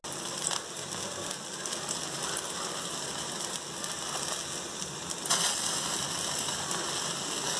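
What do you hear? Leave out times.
Marinated paneer and onion pieces on a metal skewer sizzling and crackling in an open gas burner flame.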